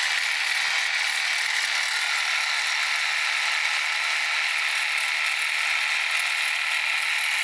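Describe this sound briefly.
Reciprocating saw fitted with a flat scraper blade, running steadily with a high whine and rapid rattle as the blade chips barnacles off a boat's sterndrive lower unit.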